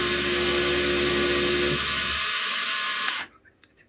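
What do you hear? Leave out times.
Milling machine running.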